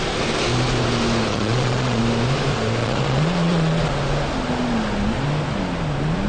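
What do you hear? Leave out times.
Four outboard motors of a center-console boat running at low speed, their drone shifting in pitch.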